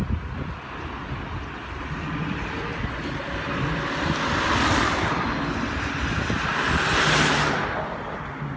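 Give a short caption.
Street traffic: vehicles pass by.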